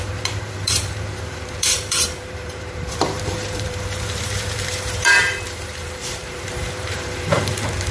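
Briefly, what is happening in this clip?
A metal spatula and spoon scraping and clinking against an aluminium wok as a dry, sticky mix of fried anchovies and peanuts in chili paste is stirred, in irregular clicks and scrapes.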